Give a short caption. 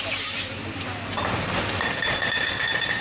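Hydraulic breaker on a Caterpillar excavator hammering a reinforced concrete bridge deck: a fast, steady rattle of blows with a ringing tone over the excavator's engine.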